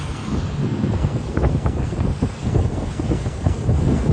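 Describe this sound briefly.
Wind buffeting the microphone on a moving boat, over the rush of water, with no clear engine tone.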